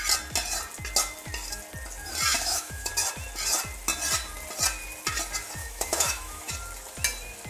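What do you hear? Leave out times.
Hot ghee with fried cashews and raisins sizzling as it is tipped from a steel pan into a pot of payasam, with a spoon scraping and clinking repeatedly against the pan to empty it.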